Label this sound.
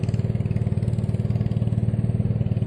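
engine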